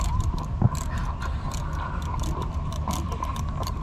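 A camel chewing a banana close by: a quick, irregular run of crisp clicks with one sharper knock about a second in, over a steady low rumble.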